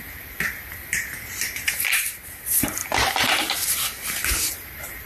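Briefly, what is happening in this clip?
Handling noise from the plastic pole saw head: a series of short rustling and clattering sounds as it is moved about and set down.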